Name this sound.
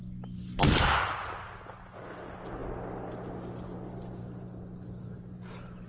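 gunshot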